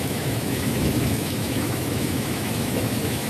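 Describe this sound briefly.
Heavy rain falling steadily, a dense even hiss of rain on leaves and pavement, swelling slightly at times.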